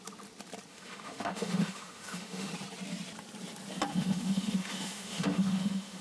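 A long-handled metal ladle stirring raw meat and pulses in a large metal cooking cauldron, scraping through the mix, with three sharp knocks of the ladle against the pot.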